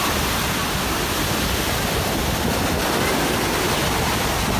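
Sea waves breaking and washing up a sandy shore in a steady surf wash, with wind buffeting the microphone.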